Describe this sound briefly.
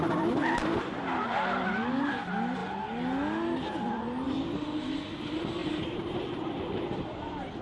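Drift cars, among them an orange Toyota Supra, with their engines revving hard up and down over and over as they slide, and tyres skidding.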